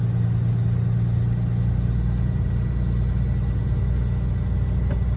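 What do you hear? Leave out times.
A road train's diesel engine drones steadily, heard from inside the cab.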